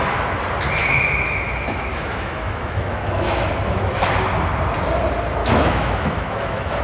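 Ice hockey game in play: scattered sharp clacks of sticks and puck over a steady rink rumble, the clearest knocks about four and six seconds in.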